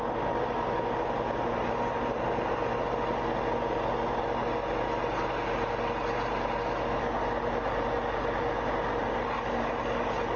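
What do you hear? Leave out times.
Ryobi 4-by-36-inch belt sander running, a coconut lure blank pressed against the belt, giving a steady motor hum under a sanding hiss.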